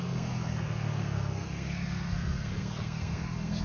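An engine running steadily with a low, even hum, like a motor vehicle idling or passing close by.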